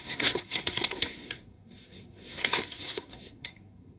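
Paper sachet of baking powder crinkling and rustling as it is handled and tipped out, in two bouts with a short lull between.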